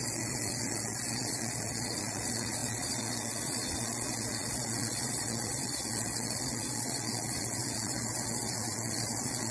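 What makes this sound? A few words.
ambience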